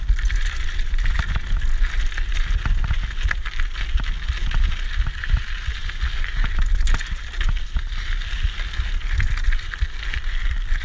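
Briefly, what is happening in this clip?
Rigid 1990 Peugeot Hurricane mountain bike ridden fast on dirt singletrack, its Michelin Wild Gripper tyres running over the trail. There is a steady low wind rumble on the microphone, with frequent irregular knocks and rattles as the unsuspended bike hits bumps.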